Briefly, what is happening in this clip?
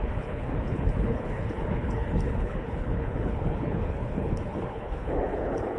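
Jet airliner engines running at low power: a steady rumble with a high whine.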